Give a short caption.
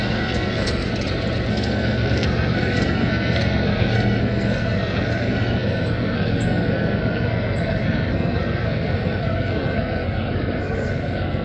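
A CSX intermodal freight train's low rumble slowly fading as it moves away past the crossing.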